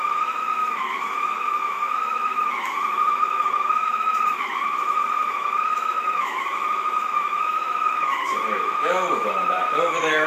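Shark Sonic Duo floor polisher running on setting one with a steady high whine. The pitch dips briefly about every two seconds as the polish-soaked pad is worked back and forth over the hardwood floor.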